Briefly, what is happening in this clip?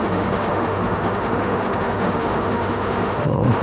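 Iron filings sprinkled from a small cup onto a sheet of paper: a faint, steady scratchy pattering of fine grains.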